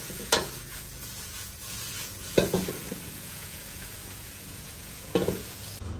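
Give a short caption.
A metal ladle stirring and scraping in a wok while food sizzles.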